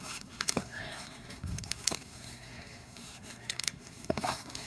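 Cellophane wrapper of a baseball-card pack being peeled and torn open by hand: faint, scattered crinkles and crackles.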